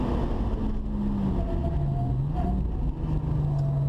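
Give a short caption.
VW Golf 3 VR6 engine heard from inside the car at full throttle on a race track.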